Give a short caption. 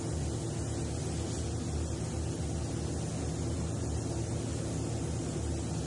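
Steady, loud paint-booth air noise: fans running with a constant low hum under an even airy hiss.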